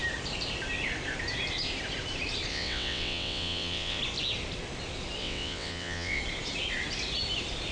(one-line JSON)
{"title": "Early in the morning with mosquitos, Taavi Tulev", "latitude": "59.39", "longitude": "25.56", "altitude": "72", "timezone": "Europe/Berlin"}